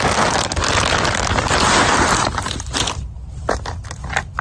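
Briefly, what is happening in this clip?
Plastic bag of potting mix crinkling while soil pours out of it into a planter, a continuous rustle.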